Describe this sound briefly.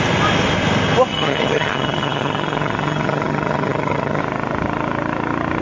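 Motorcycle engines running close by and men shouting.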